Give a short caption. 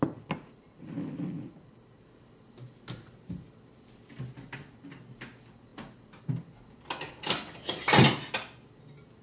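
Ceramic dishes handled on a kitchen counter.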